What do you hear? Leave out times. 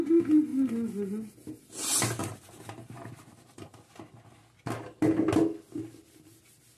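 Soapy sponge scrubbing a metal pot over a stainless-steel sink, a soft rubbing.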